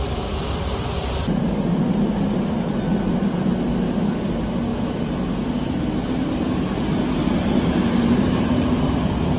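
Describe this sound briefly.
Madrid Metro train running on the rails, with a thin high wheel squeal over the rumble.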